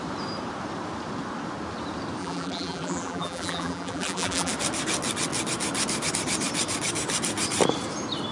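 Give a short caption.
Hand nail file rasping across a dog's nail in quick, even back-and-forth strokes, in two spells: one short.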